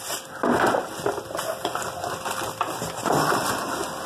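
Plastic detergent bottles and packaging handled inside a cardboard box: a sharp knock just over half a second in, then rustling and light clatter.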